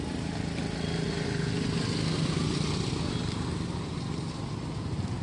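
A motor vehicle engine running with a steady low hum over street noise. The hum grows louder about one and a half seconds in, then eases off.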